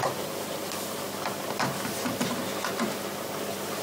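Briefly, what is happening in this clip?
Small sharp plastic clicks and taps as an iPhone 5 and its adapter are handled and re-seated on a speaker dock's connector. There are about seven scattered clicks.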